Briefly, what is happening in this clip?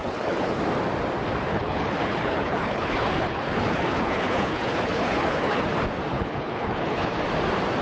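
Ocean surf washing on the beach, mixed with wind buffeting the microphone: a loud, steady rush.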